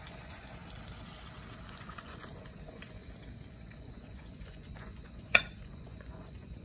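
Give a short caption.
Silicone spatula stirring a wet mix of tuna, egg and spices in a glass bowl.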